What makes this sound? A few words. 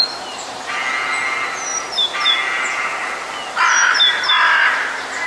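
birds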